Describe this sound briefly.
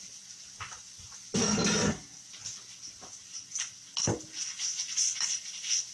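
Spatula folding beaten egg whites into waffle batter in a glass bowl.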